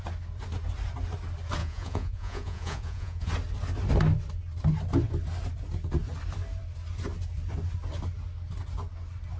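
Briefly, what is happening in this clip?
Knit fabric being handled and turned right side out by hand, with soft rustling and scattered light taps of pins and fingers on the table.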